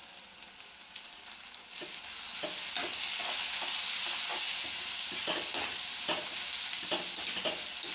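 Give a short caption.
Chopped onions sizzling in hot oil in a kadai, stirred with a perforated metal spatula that scrapes and clicks against the pan.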